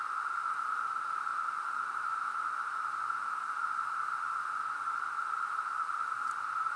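Steady, unbroken droning chorus of many 17-year periodical cicadas, a dense mid-pitched hiss that does not rise or fall.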